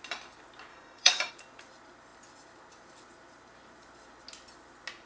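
Kitchenware clinking as a bowl and chopsticks are handled over a soup pot: one sharp, loud clink about a second in, with fainter knocks just before it and near the end.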